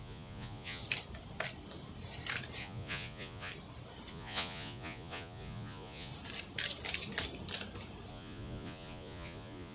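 Oracle cards being shuffled by hand: a run of quick, light snaps and riffles, with one sharper snap about halfway through.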